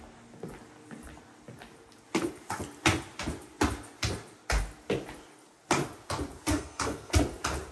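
Footsteps going down a hardwood staircase. The steps start about two seconds in and come at roughly three a second.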